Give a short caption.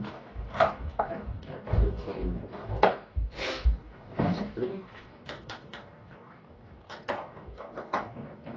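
Sheet-metal side cover of a computer tower being slid on and lined up with its screw holes: a run of sharp clicks and knocks with some scraping and a few low thumps.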